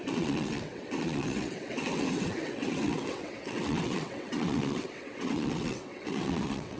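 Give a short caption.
Freight cars of a manifest train, mostly tank cars, rolling past.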